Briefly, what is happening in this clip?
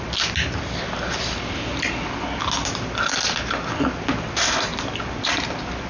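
Close-up eating sounds: chewing, with sharp cracks and crunches as the shell of a raw blue swimming crab is bitten open.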